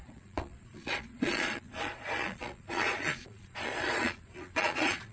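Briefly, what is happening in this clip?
A knife cutting the crusts off slices of bread on a wooden cutting board: short scraping, crunchy strokes through the crust, with the blade knocking on the board.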